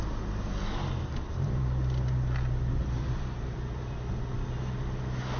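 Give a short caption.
Alfa Romeo MiTo 1.4 T-Jet turbocharged four-cylinder with a straight-through exhaust, heard from inside the cabin on the move.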